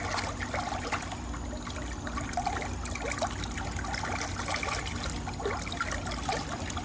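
Pool water trickling and splashing where the return jet flows into the pool, with a faint low steady hum underneath.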